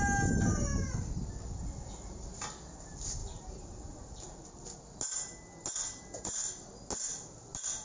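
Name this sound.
rooster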